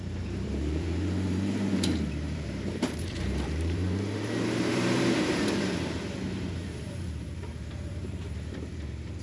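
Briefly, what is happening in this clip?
A 4x4's engine revving up and down several times as it works over an off-road trail obstacle.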